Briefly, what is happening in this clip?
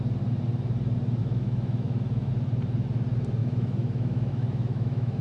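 Steady low background hum, like a motor or fan running, with no other distinct sound.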